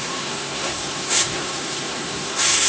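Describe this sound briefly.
Knife-factory machinery running in a steady noisy drone with faint steady hum tones, broken by about nine short, sharp bursts of high hiss.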